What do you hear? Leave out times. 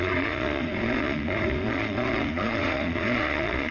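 Utility ATV engine revving hard and easing off over and over as the rider works the throttle along a rough dirt trail, with the machine clattering over the bumps.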